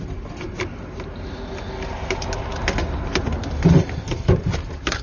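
Clicks and knocks of a cordless drill being handled and brought into place, with two louder knocks a little before and after four seconds in, over a faint steady hum.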